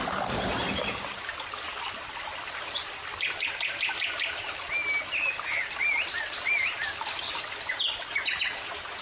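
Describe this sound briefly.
Small birds chirping and singing in short repeated phrases.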